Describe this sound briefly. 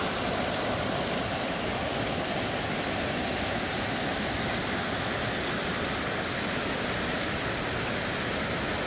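Mountain stream flowing over rocks and small cascades: a steady, even rush of water.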